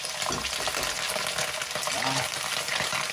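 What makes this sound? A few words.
frying food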